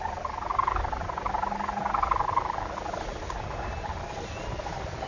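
Kite hummer (sendaren) on a high-flying kite droning in the wind: a steady, wavering hum, with wind rumbling on the microphone.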